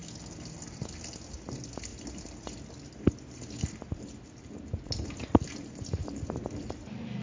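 LG T1084WFES5A top-loading washing machine taking in water, a faint trickle and splash into the tub, with scattered drips and small clicks over a low hum.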